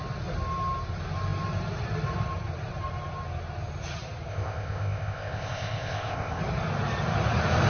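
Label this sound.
garbage truck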